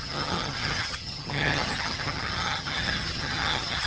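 Mountain bike clattering and rattling as it rolls fast downhill over a rocky dirt trail, with the tyres crunching on loose stone and a continuous low rumble.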